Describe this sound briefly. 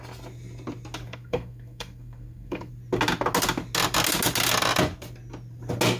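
Flathead screwdriver prying and scraping at the plastic housing of an Epson WF-2650 printer: irregular clicks, knocks and short scraping bursts, with pauses between.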